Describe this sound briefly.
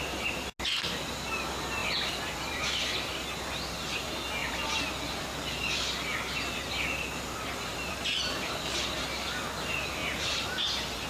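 Small birds chirping and calling on and off over a steady outdoor hiss.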